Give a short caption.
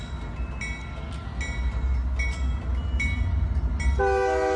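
Union Pacific GE C45AH-T4 diesel locomotive consist rumbling past at speed.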